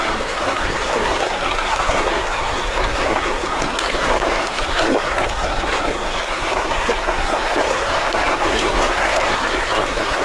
(Bothnian) Sea sounds on rocks.
5 May 2011, ~10:00